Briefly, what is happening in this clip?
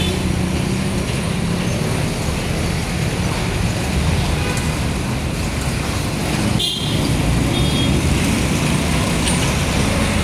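Street traffic noise: motorcycle and vehicle engines running steadily, with a few short high beeps.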